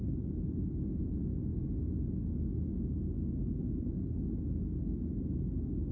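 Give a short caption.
Steady low rumble inside the cabin of a Boeing 737 jet airliner as it rolls on the ground, a mix of engine noise and the wheels on the pavement, holding even throughout.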